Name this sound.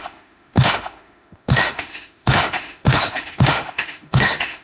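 rifle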